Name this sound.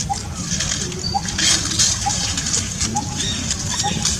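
monkey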